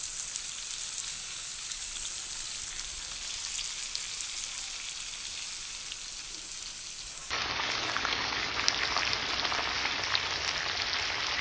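Fish, tomatoes, onions and green chillies sizzling in oil on a flat iron tawa griddle: a steady crackling hiss with fine pops. About seven and a half seconds in, the sizzle becomes suddenly louder.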